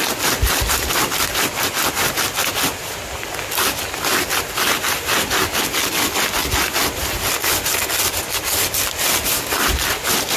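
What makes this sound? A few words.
hand rubbing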